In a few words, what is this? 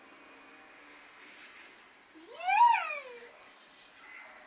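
child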